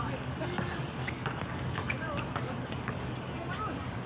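Basketball bouncing on an outdoor hard court during play: a run of sharp, irregular bounces, with players' voices in the background.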